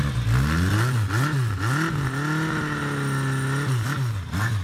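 1982 Kawasaki Z750's air-cooled inline-four revved through a Marshall 4-into-1 exhaust. There are several quick throttle blips, then a higher rev held for about a second and a half, then it drops back to idle near the end.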